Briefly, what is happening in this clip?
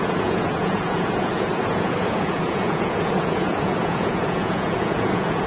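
Steady rushing of a river spilling over low, shallow cascades, with an even high hiss over it.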